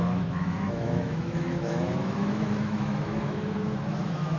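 A pack of 1600cc Production Rod race cars with their engines running hard as they lap the oval, several engine notes overlapping and rising and falling as the cars pass and change speed.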